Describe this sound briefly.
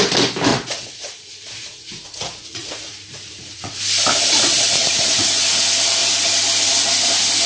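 Food being stir-fried in a frying pan with a wooden spatula: scattered clatter and scraping of the spatula in the pan.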